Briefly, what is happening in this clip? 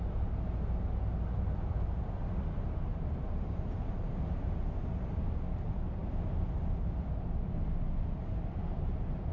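A Scania R520 truck cruising at steady highway speed, heard from inside the cab: a constant low engine drone mixed with road and tyre noise, with no gear changes or sudden sounds.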